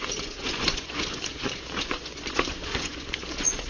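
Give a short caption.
Mountain bike descending fast over a loose, stony trail: tyres crunching over rocks, with a dense clatter of clicks and rattles from the bike.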